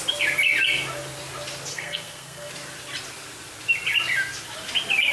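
Red-whiskered bulbul singing in short, chirpy phrases: the loudest about half a second in, then shorter ones about two, four and five seconds in.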